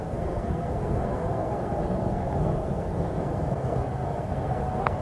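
Dull, muffled steady rumble of wind and road noise from riding a bicycle through city traffic, with a couple of faint clicks midway and near the end.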